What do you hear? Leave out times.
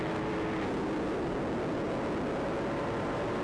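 Yamaha R1 inline-four sport bike engine running hard at speed.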